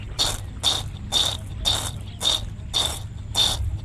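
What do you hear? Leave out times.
Fried peanuts rubbed against each other in a metal bowl, a continuous rattle and scrape as the skins are loosened.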